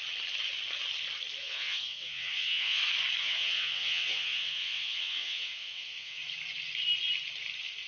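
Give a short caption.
Fish pieces coated in turmeric and salt sizzling as they fry in hot oil in a kadai.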